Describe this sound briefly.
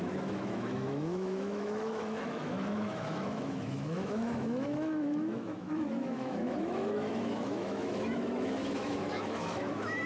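Several modified race car engines (over 1800 cc class) revving hard and dropping back in overlapping waves as the cars accelerate and brake around a dirt track.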